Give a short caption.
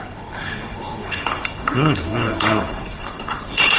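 Tableware clattering at a meal: chopsticks and utensils clicking against plates and bowls.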